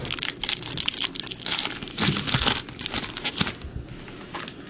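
Wrappers of Topps Stadium Club baseball card packs being torn open and crinkled by hand: irregular crackling rustles throughout, in denser clusters.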